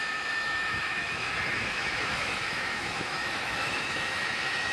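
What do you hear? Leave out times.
Idling jet engines of a McDonnell Douglas MD-82, its two rear-mounted Pratt & Whitney JT8D turbofans, as the airliner taxis: a steady high whine over a rushing noise.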